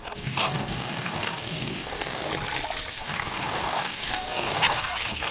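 Water running from an outdoor metal tap and splashing over hands into a concrete basin. It starts suddenly, as a steady rushing splash with a few sharper splashes.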